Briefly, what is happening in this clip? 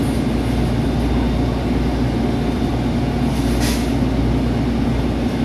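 Inside a SEPTA Kawasaki light rail trolley standing at a station: a steady hum of the car's onboard equipment.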